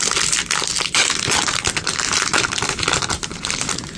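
A foil trading-card pack wrapper being torn open and crinkled by hand, a run of dense crackling with sharper crackles about a second and two and a half seconds in.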